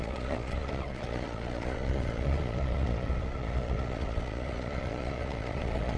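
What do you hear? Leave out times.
Honda single-cylinder four-stroke dual-sport motorcycle running at low speed in low gear, heard from the rider's helmet, with its chassis rattling and jolting over loose lava rock.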